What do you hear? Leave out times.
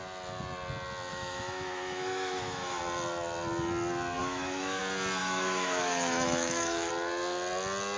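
Saito 82 four-stroke glow engine of a radio-controlled Super Decathlon model plane in flight, driving a 13x6 propeller. Its pitch rises and falls repeatedly as the plane manoeuvres overhead.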